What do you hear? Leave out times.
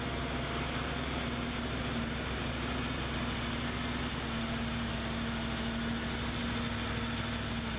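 Krone Big X 780 self-propelled forage harvester chopping maize under load, its engine and cutterhead running as a loud, steady drone, with a tractor running alongside.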